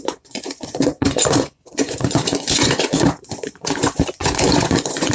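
Hands rummaging through a container of plastic fidget toys, with irregular clicking, clattering and rustling.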